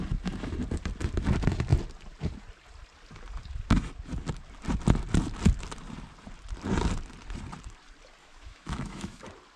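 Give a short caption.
Water sloshing and splashing, broken by many irregular knocks and splashes.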